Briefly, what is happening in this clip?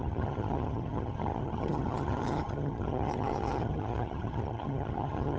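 Wind rumbling on the microphone and water washing past a sailboat under way on choppy water.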